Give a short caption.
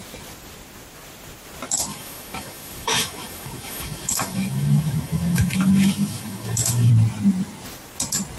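Sparse, irregular clicking at a computer: about seven sharp clicks over near silence.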